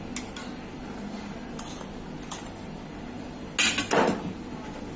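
A metal spoon clinking twice against a stainless steel bowl, two sharp ringing knocks about a third of a second apart near the end, as cornflour is tapped off the spoon; small faint clicks of the spoon before that.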